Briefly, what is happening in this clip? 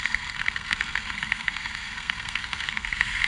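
Wind rushing over a helmet camera's microphone during a parachute descent under canopy.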